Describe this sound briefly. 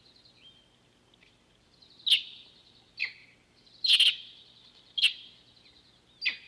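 Wild birds calling.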